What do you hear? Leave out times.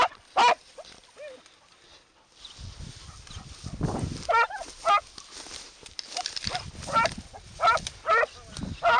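Hunting dog giving tongue on a scent trail in short, sharp barks.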